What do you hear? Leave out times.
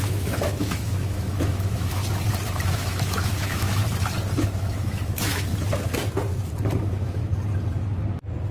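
Tap water running into a plastic bowl of raw chicken pieces in a stainless-steel sink as hands rinse and rub the chicken, with a few sharp knocks against the bowl and sink. A steady low hum runs underneath.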